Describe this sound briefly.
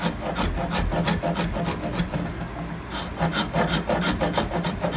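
A hand file rasping the wooden heel of a guitar neck in quick back-and-forth strokes, rough-shaping it. The strokes come in several runs with short pauses between.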